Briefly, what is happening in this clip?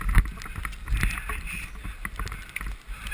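Bicycle ridden over a bumpy snow-covered trail: irregular knocks and rattles from the bike and tyres over rough ground, over a steady low rumble.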